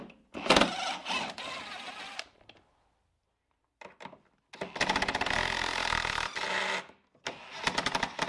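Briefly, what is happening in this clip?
Cordless impact driver with a socket hammering on tractor fender bolts to remove them.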